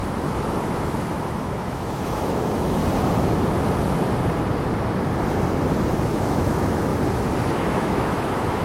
大溪, 太麻里鄉南迴公路 - on the beach
on the beach, Sound of the waves, traffic sound
Zoom H2N MS+ XY